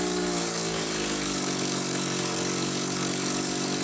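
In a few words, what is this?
pony engine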